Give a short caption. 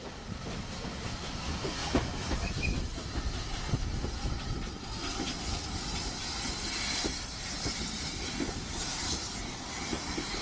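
Railway train running in.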